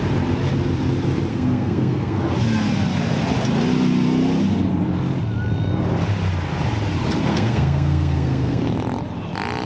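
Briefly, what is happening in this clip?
Off-road race truck engine running hard around a dirt course, the revs climbing and falling as it accelerates and backs off.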